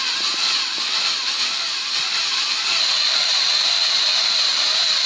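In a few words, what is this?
toy motor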